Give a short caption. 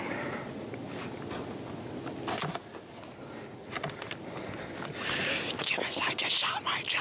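A man whispering under his breath, with several sharp clicks and rustles from the camera and his clothing being handled.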